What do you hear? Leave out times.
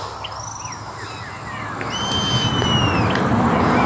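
Birds calling: drawn-out whistles that arch up and down, mixed with many short chirps.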